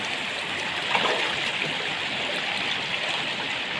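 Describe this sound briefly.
Rocky mountain river rushing steadily over stones.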